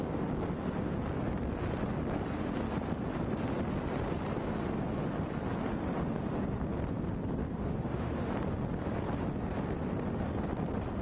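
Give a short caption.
Dirt bike engine running steadily while riding a forest trail, heavily mixed with wind buffeting on the camera microphone.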